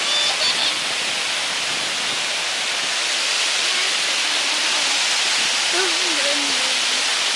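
Water pouring over a small stone weir on a river, a steady rushing hiss.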